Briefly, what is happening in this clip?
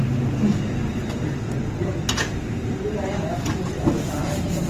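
Workshop background noise with faint distant voices.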